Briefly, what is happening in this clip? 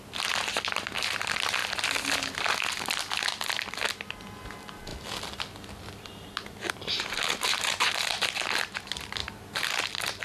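Plastic biscuit wrapper crinkling as it is squeezed and turned in the hands.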